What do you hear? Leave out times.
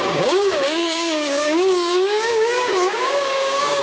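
A Formula 1 car's 2.4-litre V8 engine revving hard, with the pitch swinging up and down again and again as the throttle is blipped.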